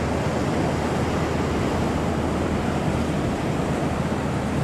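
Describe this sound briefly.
Rough sea water churning and breaking in the harbour channel, with wind on the microphone.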